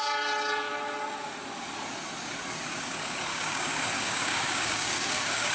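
Diesel locomotive horn sounding one chord-like blast that fades out after about a second and a half. Then the steady rumble of the approaching coal train, locomotive engine and wheels on the rails, growing louder.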